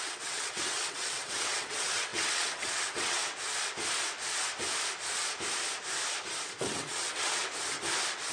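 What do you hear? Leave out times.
Sandpaper on a hand sanding block rubbing over a car trunk lid's paint and body filler, in a steady rhythm of quick back-and-forth strokes. This is block sanding to level the panel's highs and lows before primer.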